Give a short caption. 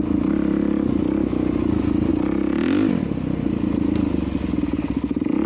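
Motorcycle engine running and being ridden, its pitch rising and falling over and over as the throttle is worked.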